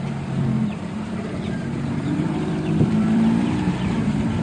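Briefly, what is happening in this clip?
An engine running steadily with a low hum.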